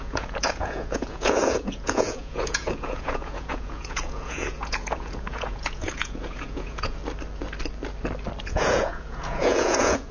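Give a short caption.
Close-miked eating sounds from a bowl of rice-noodle soup: wet chewing with crisp crunches, broken by several louder slurps of noodles and broth.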